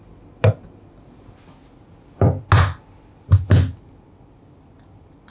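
Sharp knocks and clinks of glass mixing bowls and an egg being handled on a kitchen counter: one knock about half a second in, then two quick pairs of louder knocks around the middle, and a few faint ticks near the end.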